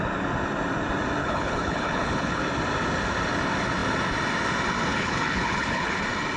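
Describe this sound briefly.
Steady rushing of a stainless steel pot of water at a full rolling boil on a Coleman propane canister stove.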